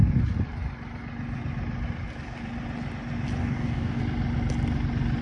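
An engine running steadily, its even hum starting about half a second in and slowly growing louder.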